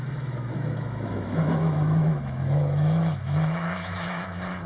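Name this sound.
rally car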